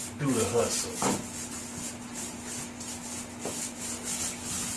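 Paint roller worked back and forth over a wall, a steady rhythm of rubbing, swishing strokes.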